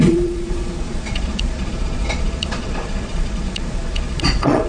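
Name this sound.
glass baking dish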